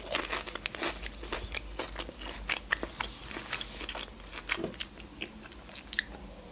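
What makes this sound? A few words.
chewing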